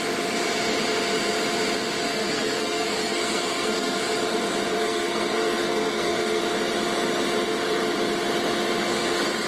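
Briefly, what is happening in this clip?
Vacuum cleaner running steadily with a whine.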